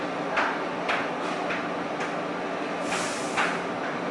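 Subway car standing at the platform with its doors open: a steady equipment hum under a series of short hisses of air, about seven in four seconds.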